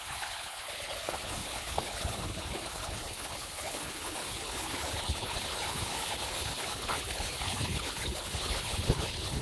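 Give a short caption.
Water from a tiered stone fountain splashing and trickling steadily into its pools.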